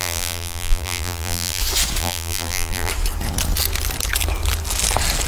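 Close-miked crinkling of a clear plastic bag as a green-onion flatbread wrapped in it is handled, with chewing and a bite into the bread near the end. A steady low hum runs underneath.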